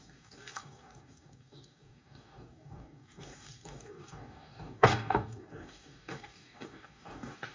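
Water trickling in a thin stream from a clay jug onto cabbage rolls in a pan, dripping and splashing. A single sharp knock about five seconds in.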